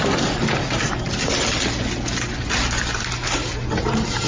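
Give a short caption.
Golden retriever eating a peeled banana from a hand.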